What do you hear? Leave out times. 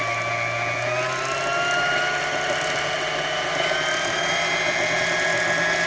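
Singer Heavy Duty sewing machine's electric motor running under the foot pedal, spinning the bobbin winder.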